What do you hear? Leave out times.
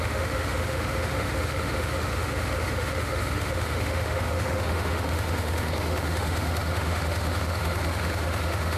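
Mitsubishi PS120 marine diesel engine running steadily at idle, with its gearbox not yet put in gear.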